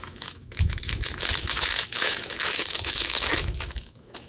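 A foil Yu-Gi-Oh Speed Duel booster pack being torn open and crinkled by hand, a dense, irregular crackling of the wrapper starting about a second in and stopping about four seconds in.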